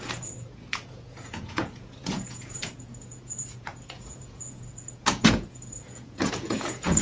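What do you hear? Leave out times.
A cat scrambling at and clawing a pop-up fabric cat tunnel and its ribbon toy.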